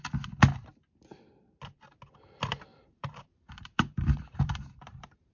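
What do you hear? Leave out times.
A screwdriver turning out the centre screw from the baseplate of a die-cast toy car, with irregular small clicks, scrapes and handling knocks as the car is held and turned.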